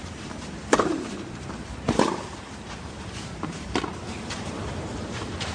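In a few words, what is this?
tennis rally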